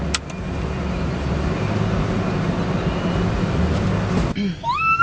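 Car cabin noise, a steady low rumble from the running car, with two sharp clicks right at the start. Near the end it cuts off abruptly and a young child gives a high, gliding squeal.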